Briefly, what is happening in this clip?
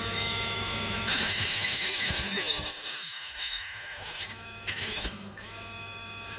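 Mini 12 V rotary engraving tool spinning a small cutting disc through a wooden stick. A light motor whine turns into a loud, hissing whine each time the disc bites the wood, in three spells.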